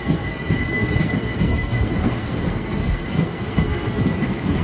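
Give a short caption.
Class 375 Electrostar electric multiple unit moving off, a steady high whine from its traction equipment over the rumble of wheels on the rails.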